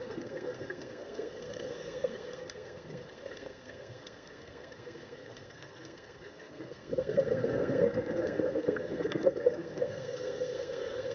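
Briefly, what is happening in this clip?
Scuba diver breathing through a regulator, heard underwater.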